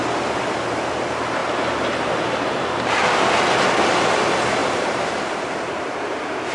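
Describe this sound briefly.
Small, gentle surf washing onto the beach as a steady rush of water.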